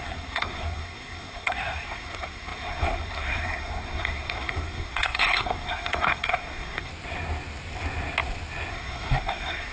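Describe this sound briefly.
Low wind rumble on the microphone with scattered sharp clicks and knocks.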